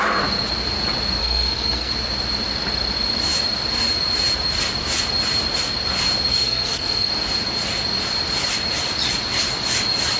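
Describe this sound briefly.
Paintbrush bristles scrubbing stain onto rough-sawn wooden boards in quick back-and-forth strokes, with a steady high insect drone throughout.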